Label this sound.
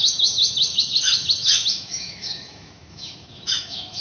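bird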